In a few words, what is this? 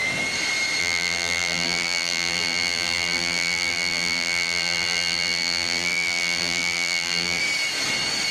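jet engine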